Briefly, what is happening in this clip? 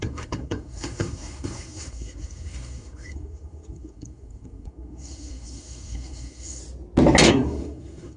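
Plates and dishes clattering and clinking while being washed up in a collapsible plastic bowl.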